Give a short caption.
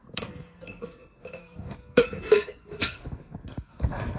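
Handling noise on the phone's microphone.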